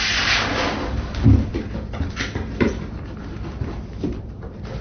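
Cardboard packaging handled as the box is opened: a rustling scrape, then a dull thump about one and a half seconds in, followed by a few light taps as the cardboard lid is lifted off.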